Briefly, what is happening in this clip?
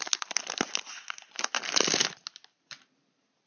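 Foil wrapper of a Pokémon trading card booster pack crinkling and tearing as it is ripped open by hand.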